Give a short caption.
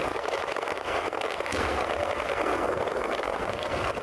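Gunfire and blasts from a military field exercise: a few sharp reports.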